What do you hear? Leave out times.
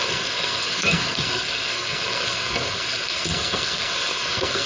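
Chicken pieces browning in a stainless steel skillet, a steady sizzle of frying, with sharp clicks and scrapes of a metal fork and spoon against the pan as the pieces are flipped, about half a dozen times.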